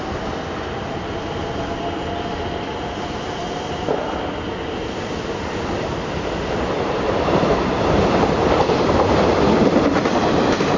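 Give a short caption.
JR West 583 series electric train running through a station at speed. A distant rumble of wheels on rail slowly grows.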